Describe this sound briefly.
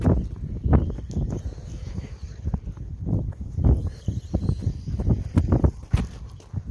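Footsteps and the bumps and rustle of a handheld phone being carried while walking, an uneven run of knocks. Indistinct voices come in faintly.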